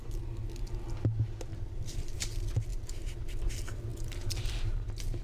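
A loud low rumble with a steady hum under it, and scattered light ticks and patters of coarse salt being sprinkled by hand onto mackerel fillets on a bamboo basket.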